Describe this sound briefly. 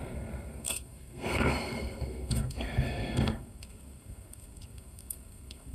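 A thin steel pick scraping and clicking inside a 5-pin lock cylinder while it is being gutted.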